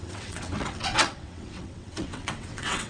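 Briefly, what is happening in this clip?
Interior closet doors opened by their knobs: latch clicks and light knocks.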